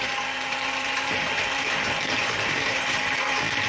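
Electric hand mixer running at a steady speed, its beaters whirring through creamy cake batter with a constant motor whine.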